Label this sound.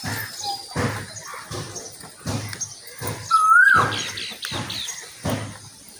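animal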